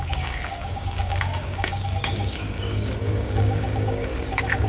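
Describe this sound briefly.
Hopper batter sizzling in a hot hopper pan (appachatti) over a wood fire.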